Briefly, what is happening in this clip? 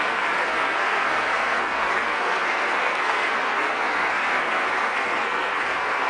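A large audience applauding.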